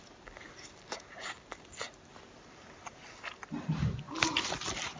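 Close-up chewing and mouth smacks of a child eating spaghetti, with scattered soft clicks and a brief low hum about four seconds in.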